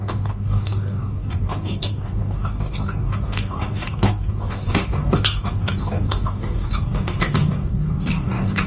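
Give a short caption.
Close-miked chewing and crunching of spicy pounded long-bean salad with raw yardlong beans, full of sharp clicks and mouth smacks. A steady low hum sits underneath.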